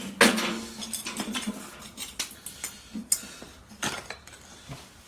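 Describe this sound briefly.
A hand tool scraping and clinking irregularly in hot, smoking casting sand as a freshly poured bronze casting is dug out of its wooden flask.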